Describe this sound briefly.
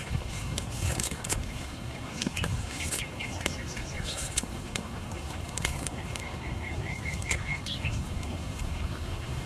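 Scattered sharp clicks and taps of hands working green onions into chili sauce in a coconut-shell bowl.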